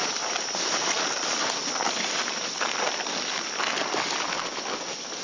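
Steady high-pitched insect drone of the rainforest, with irregular rustling and crackling as people walk through fern undergrowth.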